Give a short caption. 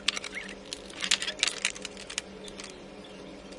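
Irregular clicks, taps and light rattles of flat-pack toy-kitchen panels and small fittings being handled during assembly.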